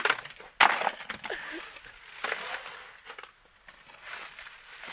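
Shovelling sand and gravel through a wire sieve into a wheelbarrow: a sharp knock about a second in, then irregular gritty scrapes and rattles of stones.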